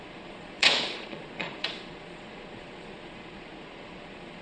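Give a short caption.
Metal pump parts (the removed head and bolts) set down on a steel workbench.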